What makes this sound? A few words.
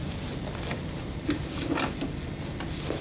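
knocks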